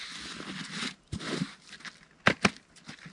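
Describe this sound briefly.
Gloved hands digging through packed snow and handling a plastic food container and a plastic bag: an irregular run of scrapes, crunches and crinkles.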